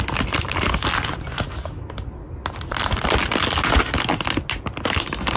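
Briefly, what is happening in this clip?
Crinkling plastic packaging of a Kracie Neru Neru Nerune candy kit, handled in uneven bursts as the bag is torn open and its plastic tray and sheet of powder packets are taken out.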